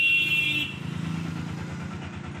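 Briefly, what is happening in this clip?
A road vehicle's engine running with a rapid, even putter.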